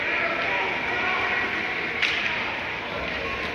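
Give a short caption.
Ice hockey game sound from the stands: indistinct voices of players and spectators over the rink's ambience.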